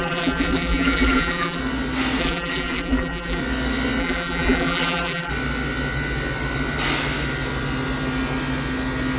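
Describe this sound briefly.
Steam locomotive with a turntable under it: a steady low machine drone.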